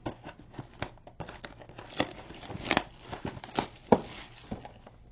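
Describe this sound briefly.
Hands opening a Panini Prizm football blaster box: a box cutter slits the seals, and the cardboard box scrapes and clicks as it is pulled open.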